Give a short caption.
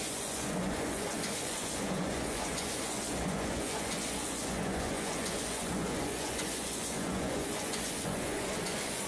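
Rotary pre-made-pouch packaging machine running while it fills pouches with rice cakes.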